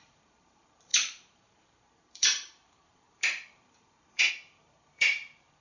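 African grey parrot making a string of short, sharp pops or clicks with its beak and mouth, about one a second.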